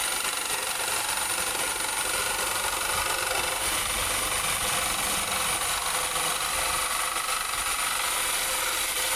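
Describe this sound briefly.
Cordless Dremel rotary tool with a cutting disc, spinning at high speed and cutting into a plastic fender flare.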